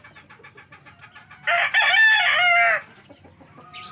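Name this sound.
rooster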